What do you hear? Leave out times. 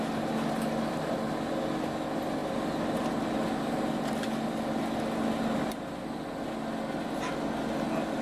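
Chairlift machinery running with a steady mechanical hum at the loading station, with a few sharp clicks and knocks from the moving chairs and equipment.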